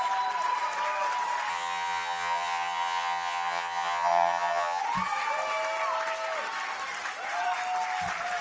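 A crowd of guests applauding, with voices calling out and cheering over the clapping.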